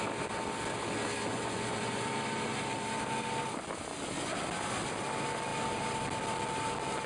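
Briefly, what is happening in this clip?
Motorboat engine running at speed while towing a loaded banana boat, under a steady rush of wind and churning wake water.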